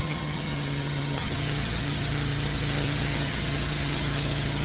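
Pressure washer running; about a second and a half in the spray starts, a loud steady hiss of water jetting from the wand onto artificial turf, with the machine's hum running on underneath.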